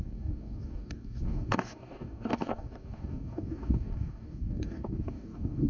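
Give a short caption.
Wind noise on the microphone over water sloshing against a kayak, a steady low rumble.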